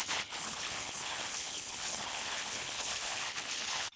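Garden hose spray nozzle hissing as water jets onto a wicker chair to rinse out soap; the spray stops abruptly near the end.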